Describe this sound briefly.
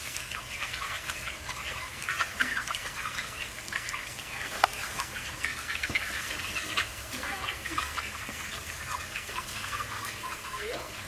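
A large flock of Cobb 500 broiler chickens calling: a dense chatter of short chirps and clucks over a steady low hum.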